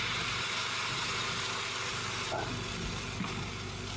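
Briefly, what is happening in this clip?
Pancake batter sizzling as it is poured onto a hot nonstick elephant-shaped pancake pan, the sizzle slowly dying down; the pan is hot enough that a lower heat is called for.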